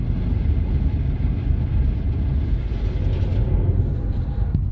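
Car wash water jets spraying over the car, heard from inside the cabin as a steady rushing rumble. A single sharp click near the end.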